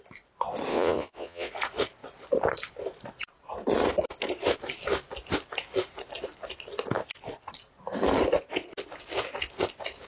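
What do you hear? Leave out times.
Close-miked crunchy chewing of Jolly Pong, a sweet puffed-wheat snack, eaten by the spoonful out of milk: clusters of crackling bites with short pauses between mouthfuls.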